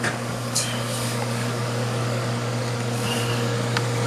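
Steady appliance hum in a kitchen, with a few light clicks and clinks as pie tins are set on the oven rack.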